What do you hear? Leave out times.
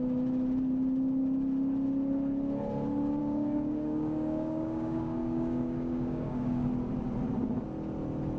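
V8 Supercar's V8 engine heard from inside the cockpit, pulling hard up through the gears with its pitch climbing and stepping down at each upshift.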